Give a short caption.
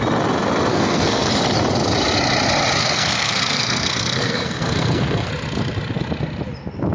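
Engines of two off-road go-karts racing on a dirt track, revving up and easing off.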